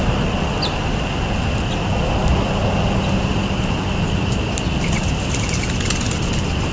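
Steady outdoor background noise with a low hum, and a couple of brief, high bird chirps near the start. A scatter of faint small ticks comes about four and a half to six seconds in.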